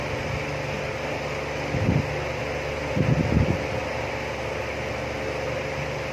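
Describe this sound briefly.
Steady hum of a fan running.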